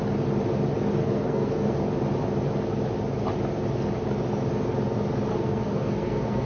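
A ship's engine running with a steady, low drone made of several held tones.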